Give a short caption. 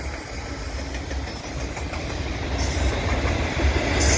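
Freight train of auto rack cars rolling past, steel wheels rumbling on the rails.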